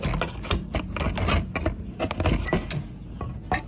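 Engine side cover of a Rusi Yuri 110 motorcycle being worked loose and pulled off its crankcase by hand: a run of irregular metal clicks and knocks.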